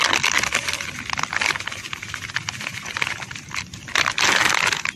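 Paper feed bag crinkling and rustling as it is handled over a steel bowl of dry fish-feed pellets, with many quick ticks of loose grains; the crinkling gets louder a little after four seconds in.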